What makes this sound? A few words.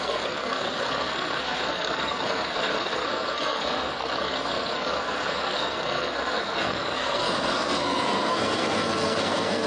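log loader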